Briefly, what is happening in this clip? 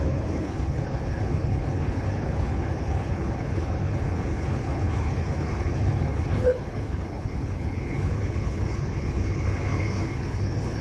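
A Class 180 Adelante diesel-hydraulic multiple unit.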